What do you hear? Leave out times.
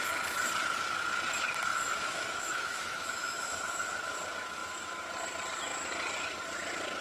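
Passenger train rolling away around a curve, the noise of its wheels on the rails slowly fading, with a steady high-pitched tone running through it.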